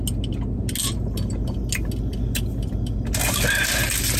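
Light clinks and clicks of small glass soda bottles being handled and drunk from, over a steady low hum inside a car. About three seconds in comes a second or so of hissing noise.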